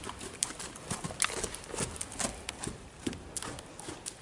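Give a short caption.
A horse trotting on sand arena footing.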